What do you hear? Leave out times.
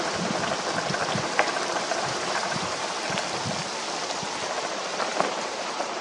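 Wind rustling through the leaves of golden aspens, a dense pattering hiss.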